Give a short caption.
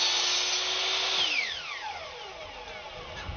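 A sliding compound mitre saw cutting aluminium angle: a few clunks as the stock is set.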